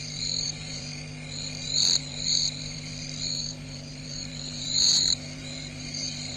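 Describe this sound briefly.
Frogs calling at a waterhole at night.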